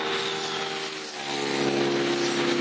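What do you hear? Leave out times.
Motorcycles riding past one after another in a long column, their engines overlapping and rising and falling in pitch as each bike approaches and goes by.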